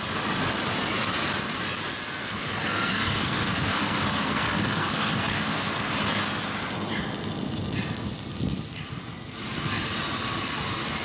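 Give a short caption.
Stick-welding (shielded metal arc) arc crackling and hissing steadily as a bead is run along a horizontal seam on a steel tank, the noise swelling and dipping in loudness.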